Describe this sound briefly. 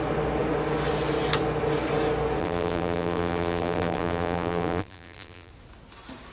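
A marker scratching along a steel straightedge on sheet steel, with light taps, over a steady mechanical hum.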